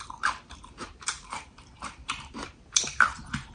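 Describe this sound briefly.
A person chewing chewy jjolmyeon noodles and vegetables close to the microphone: a steady, irregular run of wet mouth clicks and smacks.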